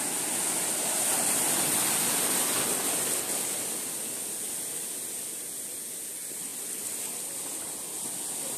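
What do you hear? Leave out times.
Sea surf: waves breaking and foam washing through the shallows.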